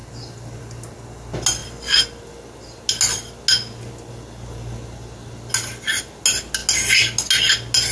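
Light clinks and scrapes of a utensil against a ceramic bowl as shredded cheese is tapped and scraped out over rice in a glass baking dish. There are a few separate clinks at first, then a quicker run of them in the last couple of seconds, over a faint low hum.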